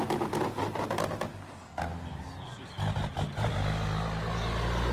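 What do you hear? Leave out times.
Straight-piped diesel engine of a Kenworth semi tractor revving up and held at high revs through a burnout.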